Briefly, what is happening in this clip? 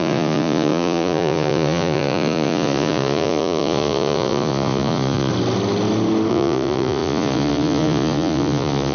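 Engines of lifted mega mud trucks running and revving in a mud bog, the pitch rising and falling again and again.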